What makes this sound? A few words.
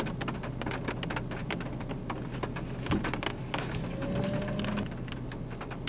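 car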